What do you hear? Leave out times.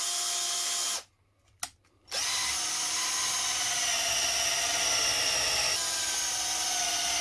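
Parkside cordless drill running in about five separate bursts into a wooden board, a whining motor with its pitch sagging under load and dropping away as the trigger is released, with short quiet gaps between runs.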